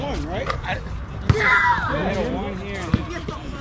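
Basketball bouncing on an outdoor hard court: three sharp bounces, the loudest about one and a half seconds in, then two more at uneven gaps.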